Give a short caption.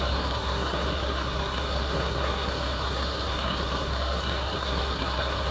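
Heavy diesel engine idling steadily with a strong low hum, most likely the wheel loader that carries the tyre handler.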